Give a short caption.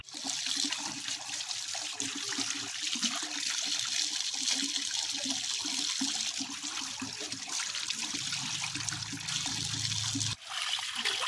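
Water pouring from a pipe over pieces of raw rabbit meat being rinsed by hand in a clay dish, splashing onto pebbles below.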